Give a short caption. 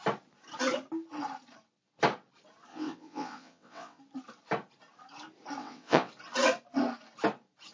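Fork oil gurgling and squelching inside the front fork legs of a 1978 Triumph Bonneville T140V as the forks are pumped up and down by hand, a burst with each stroke. The pumping is working air out of the freshly filled damping oil. A few sharp clicks are heard among the strokes.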